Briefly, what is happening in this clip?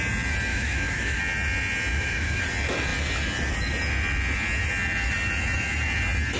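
Brio Axis T-blade hair trimmer running with a steady buzz while it trims the hair around the ears and neckline. A few faint clicks come through over the buzz.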